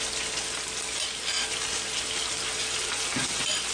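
Salmon fillets frying in a hot skillet, a steady sizzling hiss as a red wine, Worcestershire and garlic mixture is spooned over them, with about four short sharp clicks of a metal spoon.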